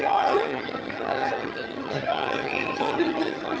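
Several voices talking over one another, a background chatter of people picked up by the pitchside microphone, loudest just after the start.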